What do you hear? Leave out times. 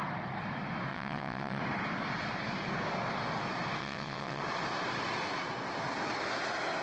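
Boeing 787-8 Dreamliner's jet engines running loud and steady as the airliner rolls out on the runway after landing.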